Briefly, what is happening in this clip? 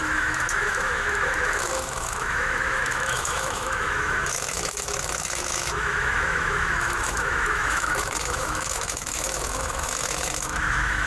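Homemade grass cutter, a small motor on a PVC pipe, running with a steady high whir.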